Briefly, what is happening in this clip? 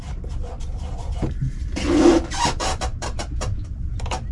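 Irregular clicks, knocks and scraping of tools and metal parts while old rubber engine mounts on a marine diesel are swapped for new ones, over a steady low rumble.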